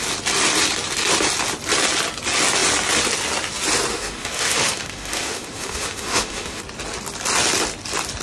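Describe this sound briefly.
Plastic and metallic foil gift wrapping crinkling and rustling as it is handled and pulled open by hand, an irregular run of crackles throughout.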